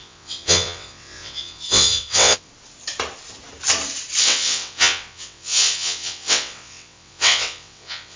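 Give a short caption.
Irregular metallic clinks, taps and knocks as a metal saw frame and its blade are handled and set down against a wooden stool and board.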